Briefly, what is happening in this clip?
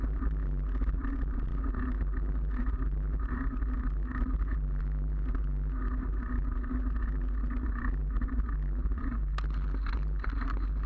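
Steady, loud ride noise from a bicycle moving over brick paving: the knobby tyre rumbling on the pavers, with heavy wind buffeting on the bike-mounted camera's microphone.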